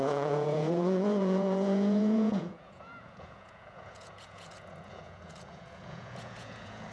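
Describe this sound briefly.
Rally car engines at full throttle, heard in several separate passes.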